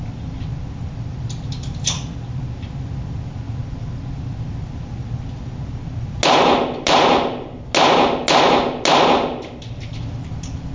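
Five .22 rimfire shots from a Walther GSP target pistol, fired in a quick string over about three seconds, each followed by a short echo.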